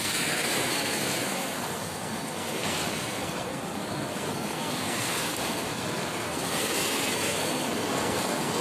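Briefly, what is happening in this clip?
Ocean surf over a shallow reef.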